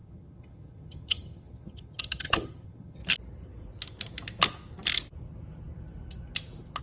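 Hand crimper crimping heat-shrink butt connectors onto wires: irregular clusters of sharp clicks and snaps from the tool's jaws and handles.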